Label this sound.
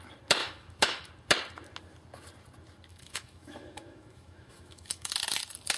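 wood splitting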